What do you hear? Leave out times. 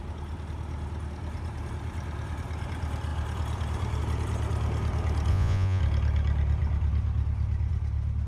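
Heavy vehicle engines running on a road.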